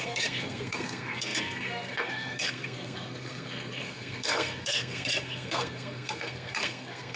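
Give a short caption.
A metal spatula stirs and scrapes chunks of pork around a metal wok, making irregular scrapes and clinks against the pan over a light sizzle of the meat frying.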